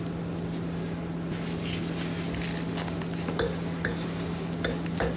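A small wire whisk stirring flour and cornmeal in a glass measuring bowl, clinking lightly against the glass several times from about halfway through, over a faint steady hum.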